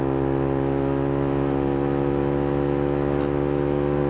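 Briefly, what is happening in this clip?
KTM Duke 125's single-cylinder four-stroke engine, fitted with a full Scorpion exhaust system, running hard at steady revs as the bike rides along, its note holding an even pitch.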